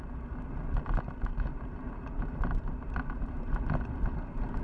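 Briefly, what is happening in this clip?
Road bicycle rolling on asphalt, heard through a handlebar-mounted Cycliq Fly12 camera: a steady rumble broken by frequent short knocks and rattles from bumps in the road.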